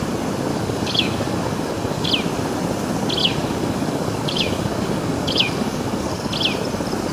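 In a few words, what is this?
bird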